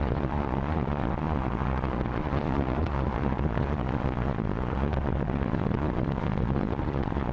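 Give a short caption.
Car driving along at a steady speed: continuous road and tyre rumble, with wind blowing on the microphone.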